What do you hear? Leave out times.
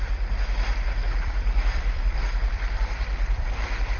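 Boat under way, heard through the camera's microphone: steady rushing of water and wind buffeting the mic over a low rumble.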